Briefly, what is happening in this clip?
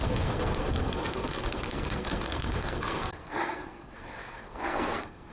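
Riding noise from a mountain bike, picked up by a clip-on mic under a jacket: a rumbling rush with a run of sharp clicks, which the rider thinks come from the mic cable rattling or rubbing against the mic as he pedals hard.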